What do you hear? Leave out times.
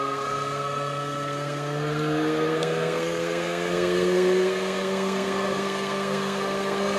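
Yamaha Fazer FZ6 S2's 600 cc inline-four engine under way.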